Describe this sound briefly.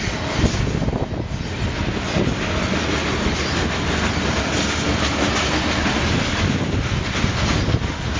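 Covered grain hopper cars of a freight train rolling past: a steady rumble of steel wheels on rail, with clicks as the wheels cross rail joints.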